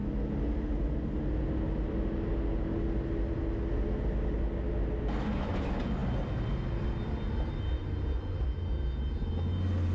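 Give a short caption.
Heavy vehicle engine running under load, its pitch rising and falling as it revs and changes speed.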